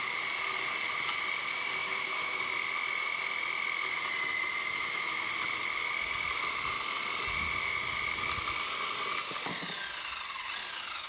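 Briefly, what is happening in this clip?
2800 W mains-powered electric chainsaw with a 48 cm bar, its brushed motor running at full speed while the chain cuts through a wooden log: a loud, steady high whine over the rasp of the chain.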